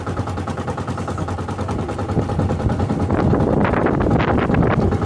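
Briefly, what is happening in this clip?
Outrigger boat's engine running steadily, a rapid, even putter.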